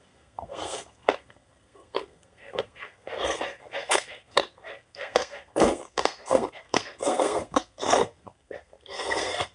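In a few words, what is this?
eating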